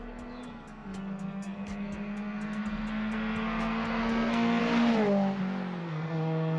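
Honda S2000's four-cylinder engine through an Invidia N1 cat-back exhaust as the car drives past, the note rising slowly as it pulls, loudest about four and a half seconds in. The pitch then falls in steps as the car moves away and eases off.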